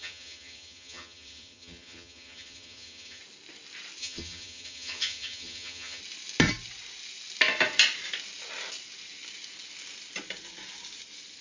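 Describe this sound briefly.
A bread-and-cheese sandwich frying in a pan, with a steady sizzle and small crackles.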